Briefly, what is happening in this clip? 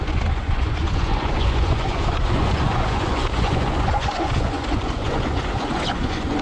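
Dog sled runners sliding over packed snow, a steady scraping rumble, with wind buffeting the microphone.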